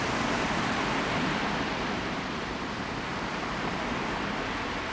濱海林蔭大道, Xinwu Dist., Taoyuan City - Late at night on the beach
Late night beach, Sound of the waves, Zoom H2n MS+XY
Taoyuan City, Taiwan, September 2017